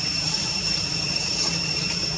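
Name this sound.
traffic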